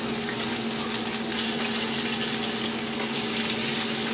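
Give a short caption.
Breaded catfish nuggets sizzling steadily in hot cooking oil in a skillet.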